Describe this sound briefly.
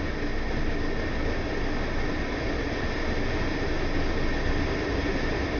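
Steady wind rush and tyre roar of a Honda Civic at track speed, heard through a camera mounted on the outside of the car's flank.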